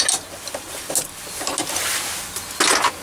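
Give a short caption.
Steel tool holders being lifted off and set down from a mini lathe's quick-change toolpost, with the lathe stopped. They make a string of sharp metal clinks and knocks at irregular intervals.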